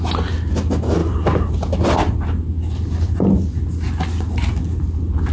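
Handling noises as a moulded inner tray is lifted out of a zippered hard case and set down: light rustles and clicks, with two sharper knocks about two and three and a half seconds in, over a faint steady low hum.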